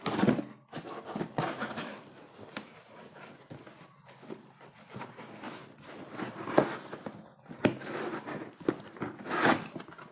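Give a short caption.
Cardboard pump carton being opened by hand: packing tape tearing, flaps pulled open, cardboard rustling and scattered knocks.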